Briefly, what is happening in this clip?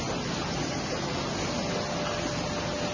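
Heidelberg SORSZ sheet-fed offset press running, a steady even machine noise with a faint tone that comes and goes.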